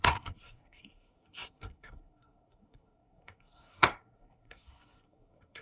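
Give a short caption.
A bone folder rubbing and scraping along the grooves of a scoring board as kraft card is scored, with scattered sharp clicks and knocks of the board and tools being handled.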